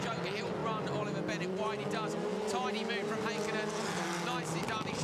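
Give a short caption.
Several rallycross race cars' engines, Subarus among them, racing as a pack, their pitch falling and rising as they brake for a hairpin and accelerate away.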